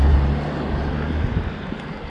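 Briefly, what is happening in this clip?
A car passing on a wet road.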